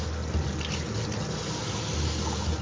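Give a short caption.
Kitchen tap running steadily into the sink during washing up.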